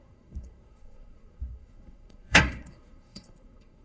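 Stone muller (batta) pounding small whole potatoes on a sil-batta grinding stone to crush them coarsely. A few dull thuds, then one loud sharp knock about two and a half seconds in, followed by a few light clicks.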